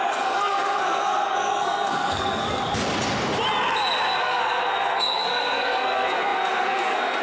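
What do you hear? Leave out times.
Echoing sports-hall sound of an indoor futsal match: players' shouts mixed with shoe squeaks on the court and the ball being kicked.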